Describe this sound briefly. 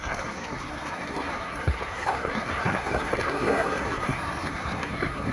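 River water rushing steadily over a rocky riffle.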